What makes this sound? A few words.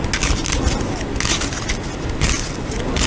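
clicks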